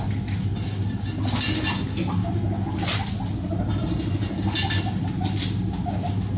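Guinea pig eating from a torn plastic snack packet: short crinkly rustles of nibbling and packaging every second or so, over a steady low hum.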